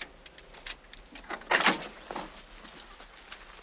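A car door opening and people climbing out onto a gravel road: small clicks and rustles, with a short, louder scrape just under two seconds in and a smaller one right after.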